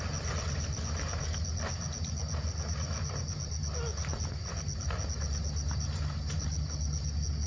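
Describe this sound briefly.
Insects trilling steadily in a fast, high-pitched pulsing chorus, over a steady low rumble and a few light clicks.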